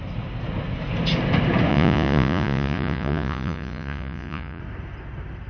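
Class 14 diesel-hydraulic locomotive D9526 passing close by with a train of ballast wagons and brakevans: engine running and wheels knocking over the rail joints, loudest about one and a half seconds in, then fading away. A thin high wheel squeal comes in about two and a half seconds in.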